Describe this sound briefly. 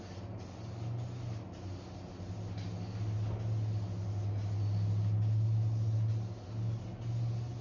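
Aerosol can of Dupli-Color vinyl and fabric coating spraying in steady hissing passes, with brief pauses between strokes.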